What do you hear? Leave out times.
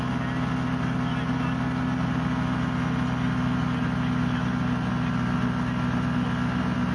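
Rotax 447 two-stroke engine of a Titan Tornado ultralight running steadily in flight, heard from inside the cockpit, its pitch and loudness unchanging.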